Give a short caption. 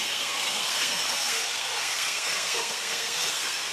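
A pack of 4x4 short-course RC trucks racing on an indoor dirt track: a steady hiss with a faint high whine from their motors and tyres, which goes on throughout. Indistinct voices come and go over it.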